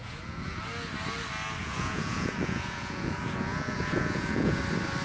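Arctic Cat snowmobile engine approaching, growing louder, its pitch rising and wavering with the throttle.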